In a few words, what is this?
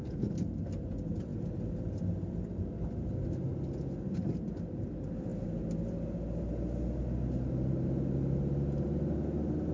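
car interior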